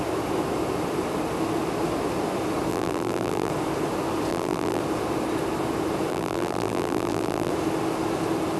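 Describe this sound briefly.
Steady cabin noise inside a Boeing 747 on the ground: the engines at low taxi power and the air-conditioning rushing, with a steady hum.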